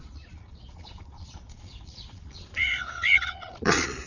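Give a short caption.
A kitten meowing.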